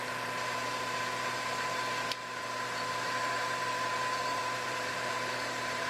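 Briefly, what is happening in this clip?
Sharp RB10 bed mill's spindle head running steadily, its motor and drive giving a steady whine made of several tones.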